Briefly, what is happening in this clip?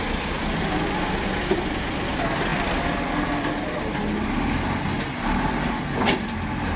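Diesel engine of a John Deere wheeled excavator running steadily.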